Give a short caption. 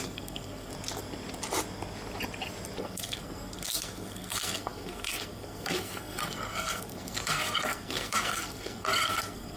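Someone eating fried instant noodles with chopsticks: scattered sharp clicks of the chopsticks on a ceramic plate.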